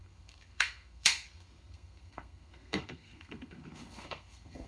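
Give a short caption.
Handling noise from small objects moved about on a desk.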